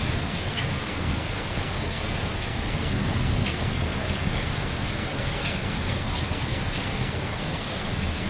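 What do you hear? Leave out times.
Steady heavy rain falling.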